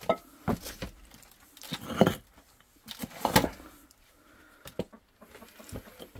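Loose bricks shifted by hand: irregular knocks and scrapes of brick against brick and soil.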